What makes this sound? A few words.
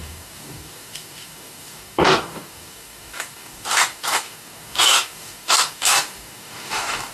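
drill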